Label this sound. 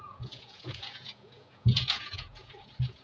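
paper rustling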